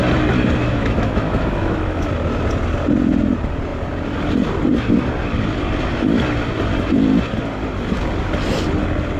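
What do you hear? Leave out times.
Dirt bike engine running under way on a trail, its pitch rising and falling with the throttle.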